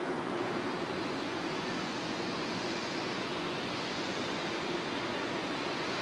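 Boeing 787-9 jet engines running at taxi idle, a steady rush with a faint underlying hum, heard at a distance.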